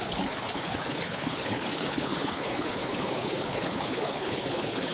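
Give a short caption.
Steady, even rushing background noise with no speech, like running water or wind.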